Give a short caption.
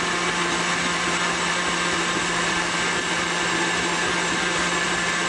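KitchenAid stand mixer running steadily, its wire whisk beating chocolate pudding in the steel bowl.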